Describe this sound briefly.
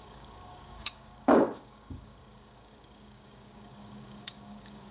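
Light clicks and taps of small metal Ford 2N distributor parts and hand tools being handled on a workbench.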